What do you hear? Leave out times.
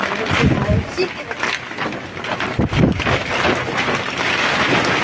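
Rain and wind: a steady hiss of rain.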